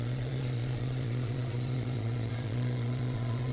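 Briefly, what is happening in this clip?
A steady low hum, unchanging throughout, from a motor or electrical appliance.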